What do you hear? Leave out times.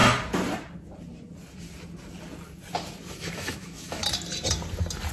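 Kitchen handling sounds.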